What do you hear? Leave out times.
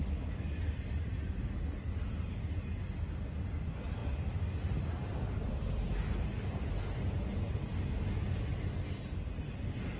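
Intermodal freight train of trailers on flatcars rolling past.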